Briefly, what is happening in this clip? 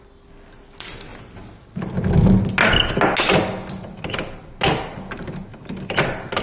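Keys jangling and clicking at a door's round metal knob lock.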